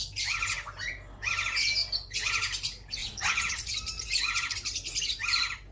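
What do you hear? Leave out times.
A flock of small aviary parrots chattering and squawking nonstop, a rapid, overlapping run of short high-pitched calls with hardly a gap.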